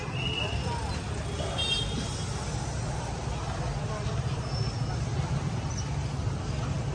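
Steady low rumble of urban background noise, with faint voices and a few brief high toots, one near the start and one about two seconds in.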